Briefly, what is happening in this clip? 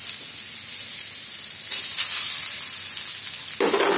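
Freshly grated raw coconut dry-roasting and sizzling in a steel kadhai as the coconut's own water cooks off.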